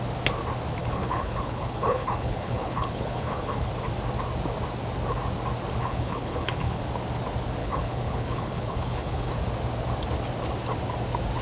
Three Pines Rd., Bear Lake, MI, USA - Early Spring Survey
Emma surveys a yard now free of snow but still covered in last fall's leaves. After noticing a fluttering, battered piece of shrink-wrap a few doors down, she sounds the alarm (the entire road is an extension of her yard, especially during the quiet winter). Also chickadees and a plane overhead. Stereo mic (Audio-Technica, AT-822), recorded via Sony MD (MZ-NF810, pre-amp) and Tascam DR-60DmkII.